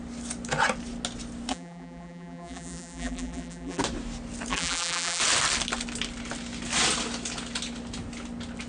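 Empty foil trading-card pack wrappers crumpled and swept up by a gloved hand: one loud rustle of about a second midway, a shorter one a second or so later, and a few light handling clicks before it. A faint steady hum runs underneath.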